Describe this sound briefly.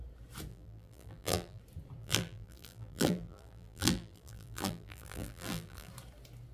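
Slime being squeezed and stretched by hand, with a quick irregular run of sticky pops and crackles as air pockets in it burst; a few pops are much louder than the rest.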